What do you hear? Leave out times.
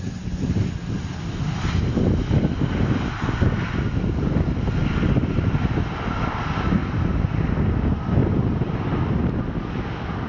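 Bombardier Global 6000 business jet landing, its twin Rolls-Royce BR710 turbofans growing louder through touchdown and the rollout.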